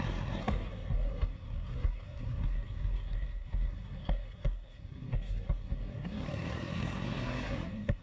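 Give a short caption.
Yamaha maxi-scooter engine running on the move, its pitch rising and falling with the throttle, with wind rushing over the microphone.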